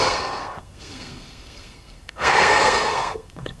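A man breathing audibly through a held isometric wall-press position: one long breath fading out about a second in, then a second breath about two and a half seconds in.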